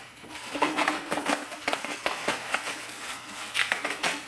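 Plastic bubble wrap crinkling and rustling in irregular crackles as it is pulled off and handled by hand.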